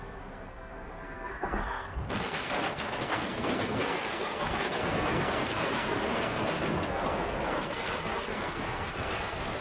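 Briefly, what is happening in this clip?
Car cabin road and engine rumble at highway speed.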